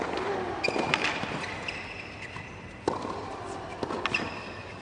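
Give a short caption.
Tennis ball struck by rackets in a rally on a hard court.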